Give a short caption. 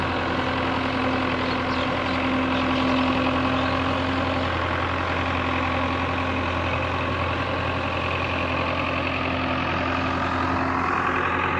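Belarus tractor's diesel engine running steadily under load as it pulls a rotary tiller through a flooded paddy.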